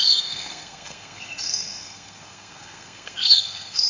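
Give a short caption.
Wild birds calling outdoors.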